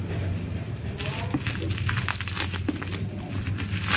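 Plastic bubble wrap being pulled and crumpled by hand, in irregular crinkles and crackles, loudest about four seconds in.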